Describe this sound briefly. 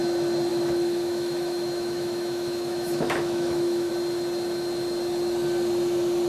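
FoxAlien HFS-800 HEPA vacuum motor running at full power with a steady hum and high whine, air rushing through the hose as it holds a metal block on the nozzle.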